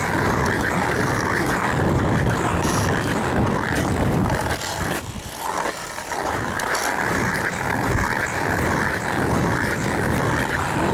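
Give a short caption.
Hockey skate blades scraping and gliding on ice during long forward strides.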